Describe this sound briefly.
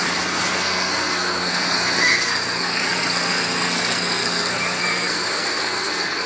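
Steady mechanical drone of a Twister fairground ride running.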